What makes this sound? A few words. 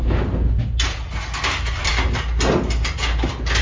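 metal handling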